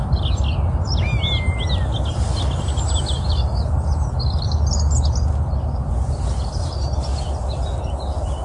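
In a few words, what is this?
songbird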